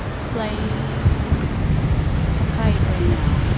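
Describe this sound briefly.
Wind buffeting the camera microphone in uneven gusts over the steady wash of ocean surf.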